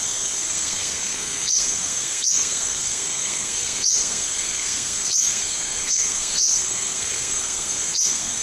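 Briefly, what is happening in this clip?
Outdoor natural ambience: a steady, high-pitched insect drone.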